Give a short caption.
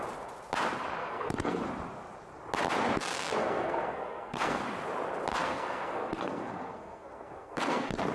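Small consumer firework battery (cake) firing shot after shot.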